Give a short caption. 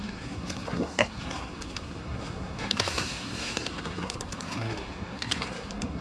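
Water splashing sharply several times over a steady rush of flowing water, typical of a hooked trout thrashing at the surface as it is played and landed.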